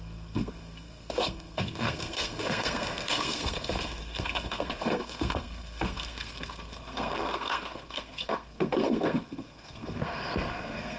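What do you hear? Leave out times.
Sealed cardboard boxes of trading cards being handled and set down on a table: scattered light knocks and clicks, with rustling and crinkling of paper and plastic wrap.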